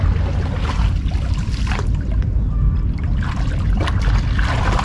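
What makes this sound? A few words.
water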